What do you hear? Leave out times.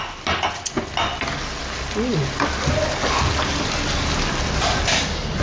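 Wooden spatula stirring chicken and hairy gourd in a wok of sizzling sauce, with sharp knocks and clanks against the pan.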